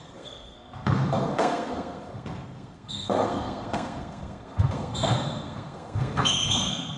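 Racketball rally: the ball cracks off the rackets and the court walls over and over, each hit echoing in the court, with short sharp squeaks of shoes on the wooden floor between them.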